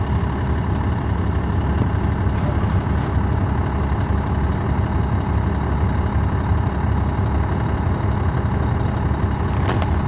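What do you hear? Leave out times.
Caterpillar C13 ACERT diesel engine of a NABI 40-SFW transit bus running steadily, heard from the rear seat inside the bus as a low, even rumble.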